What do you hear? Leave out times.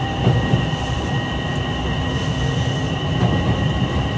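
Running sound inside a JR West 227 series electric train under way. The Toshiba IGBT-VVVF inverter and traction motors hum in several steady tones over the rumble of the wheels, with a few rail-joint clicks.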